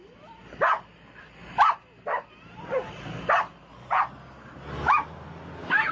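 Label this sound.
dog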